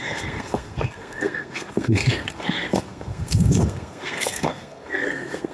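Footsteps on dry grass and stony ground, a scattering of short crunches and clicks, with faint low murmuring in between.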